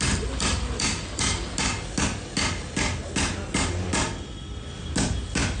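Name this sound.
hammer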